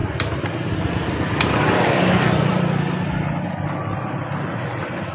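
A motor vehicle engine running, growing louder about one and a half seconds in and then slowly fading, with a few sharp clicks on top.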